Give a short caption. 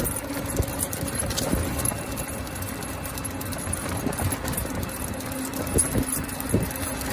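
Running footfalls on asphalt and jingling leash and collar hardware as two leashed huskies run.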